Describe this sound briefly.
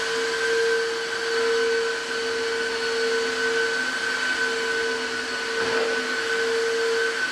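Tineco cordless wet-dry floor washer running as it mops a hard floor: a steady motor hum with a whine over the rush of its suction.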